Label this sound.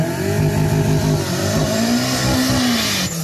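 car engine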